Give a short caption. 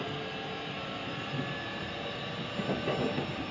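Keikyu 1500 series electric train heard from inside the car.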